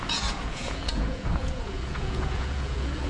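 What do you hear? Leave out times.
A metal ladle stirring and scooping broth in an aluminium wok, with the liquid sloshing and a few short scrapes and knocks of the ladle against the pan.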